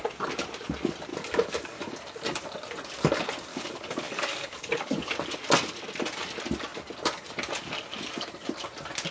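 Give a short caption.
A litter of puppies eating from plastic slow-feeder puzzle bowls: a steady, irregular clatter of kibble, teeth and muzzles against the plastic, with chewing.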